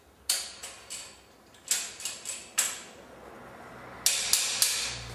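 Mallet tapping the bottom piece of tilt-and-turn window hardware into the channel of an aluminium sash. About ten sharp knocks come in three quick runs, the last run near the end.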